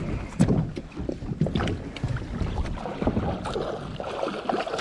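Water splashing as a hooked musky thrashes at the surface beside a kayak, with irregular knocks and sloshes.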